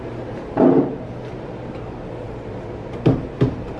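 A short vocal sound about a second in, then two light knocks about a third of a second apart near the end: a wooden picture frame being handled against a bathroom wall.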